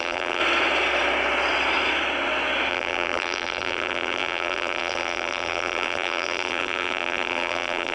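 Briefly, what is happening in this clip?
Engine of a tractor-mounted sugarcane grab loader running steadily as it loads cane, with a few sharp metallic knocks from the grab and its linkage.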